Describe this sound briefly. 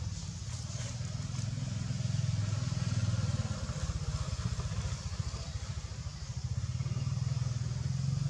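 A motor vehicle's engine running.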